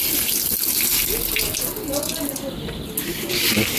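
Water from a plastic watering can's rose falling onto soil and seedlings in a pot.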